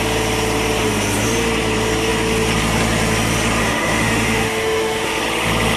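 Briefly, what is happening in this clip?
John Deere compact tractor's three-cylinder diesel engine running steadily.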